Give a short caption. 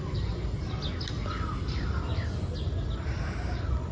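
Birds chirping faintly and intermittently, a scatter of short falling calls, over a steady low outdoor rumble.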